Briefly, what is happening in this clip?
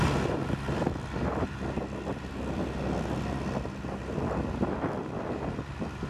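Massey Ferguson farm tractor's engine running hard at full throttle as it drags a weight-transfer sled in a tractor pull.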